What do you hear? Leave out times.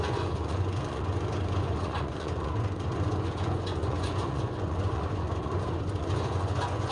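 Farmi CH 160F twin-blade disc wood chipper, driven off the PTO of a minitractor's Lombardini three-cylinder diesel, running steadily while it chips branches. The engine drone carries on underneath.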